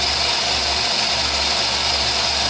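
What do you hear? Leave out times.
Film projector running: a steady mechanical whir with a constant high whine and a fast, even low pulsing from the motor and film drive.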